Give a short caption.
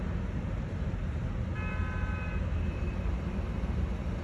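Steady city street traffic, a low rumble of engines and tyres.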